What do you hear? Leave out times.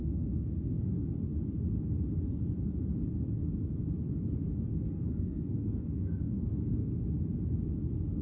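Steady low rumble of a Boeing 737's engines and airflow heard inside the passenger cabin during the climb after takeoff.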